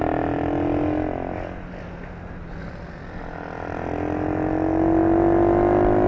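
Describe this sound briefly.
Minibike engine heard on board, its note falling and rising with the throttle.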